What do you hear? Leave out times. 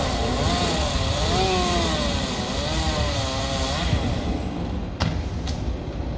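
Chainsaw running and cutting tree limbs, its engine pitch wavering up and down as the chain works through the wood.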